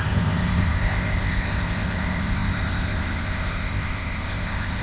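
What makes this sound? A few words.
car engine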